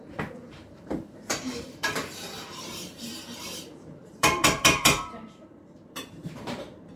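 Kitchen utensils and cookware clattering: scattered clinks and a stretch of scraping, then a quick run of four loud clanks about halfway through, the last ringing briefly.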